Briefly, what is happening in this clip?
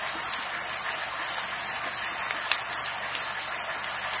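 Night insects chirping.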